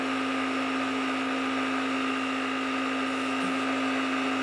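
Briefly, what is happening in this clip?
Small Craftsman portable air compressor running steadily with a high motor whine, supplying a paint spray gun; the owner says it is too small to keep up with the gun.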